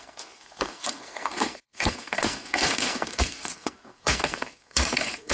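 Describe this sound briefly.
Dry leaves, bamboo and undergrowth rustling and crackling as someone pushes through and works in the brush.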